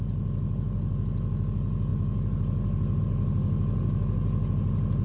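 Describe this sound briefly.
Car engine idling steadily during warm-up on a freshly flashed tune, with a steady thin whine over it as the air suspension is raised, and a few light clicks.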